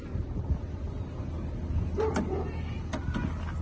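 Porsche Macan's powered tailgate motor running as the tailgate closes, with a couple of short clicks near the end as it latches, over a steady low hum.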